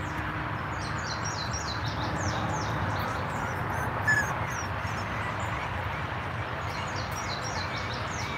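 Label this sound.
birds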